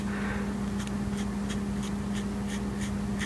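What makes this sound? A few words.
marker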